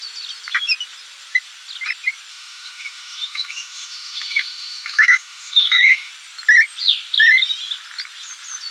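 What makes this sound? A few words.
birds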